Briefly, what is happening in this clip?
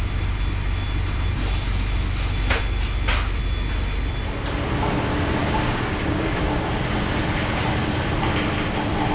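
Ikarus 435 articulated bus heard from inside: the diesel engine's low rumble.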